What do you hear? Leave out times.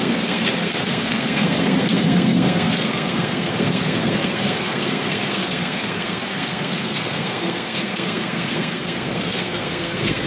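Thunderstorm: steady rain hiss with rolling thunder.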